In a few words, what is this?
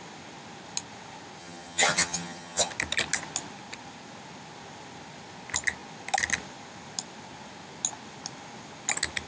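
keyboard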